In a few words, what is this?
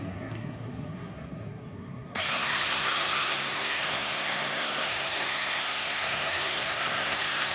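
angle grinder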